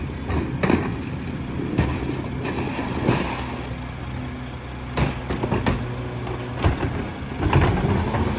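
Mack MRU garbage truck's diesel engine idling steadily at the curb, with a string of sharp knocks and clatter as wheeled trash carts are tipped by hand into the rear loader's hopper, the knocks more frequent in the second half.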